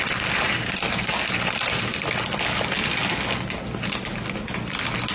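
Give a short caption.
Plastic bag of shredded cheddar cheese crinkling as it is shaken out, with a steady stream of small light ticks from the shreds landing on the casserole. A low steady hum runs underneath.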